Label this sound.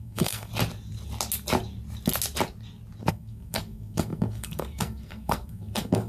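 slime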